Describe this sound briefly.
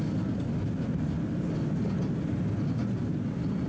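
Inside the passenger saloon of a Tatra T3 tram running between stops: a steady low rumble of the tram in motion.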